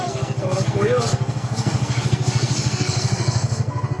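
Honda TMX motorcycle's single-cylinder four-stroke engine idling with a rapid, even low putter.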